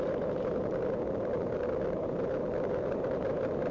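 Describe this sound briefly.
Parkzone Radian's electric motor and folding propeller droning steadily, with air rushing past, heard through a small camera mounted on the model glider's fuselage.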